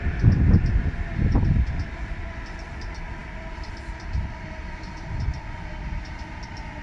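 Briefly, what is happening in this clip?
A container freight train passing. After a sudden cut, an electric passenger train of Mark 3 coaches with a Class 82 driving van trailer passes, louder, with a steady whine and many light high ticks.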